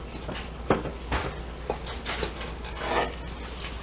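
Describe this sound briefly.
A fork stirring a crumbly flour, egg and peanut butter mixture in a mixing bowl, with irregular scrapes and light clicks of the fork against the bowl.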